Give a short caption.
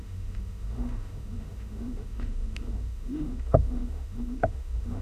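Underwater noise as two jointed swimbait lures are pulled through the water.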